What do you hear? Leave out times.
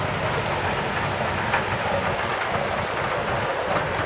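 Wet snow and sleet falling and pattering onto wet ground and surfaces: a steady rain-like hiss of fine patter that keeps on without a break.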